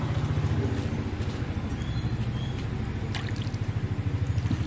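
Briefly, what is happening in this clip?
Water splashing and trickling as hands scoop and dabble in a pond at the bank.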